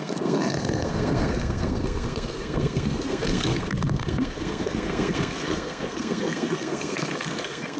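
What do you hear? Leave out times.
River current rushing and splashing, with scattered louder splashes.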